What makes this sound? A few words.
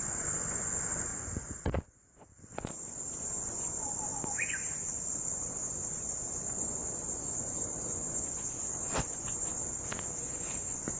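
insects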